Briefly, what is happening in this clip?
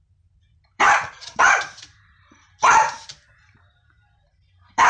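Small affenpinscher–Yorkshire terrier mix dog barking sharply at a stranger outside: about six loud barks, some single and some in quick pairs, with pauses between them. This is territorial alert barking.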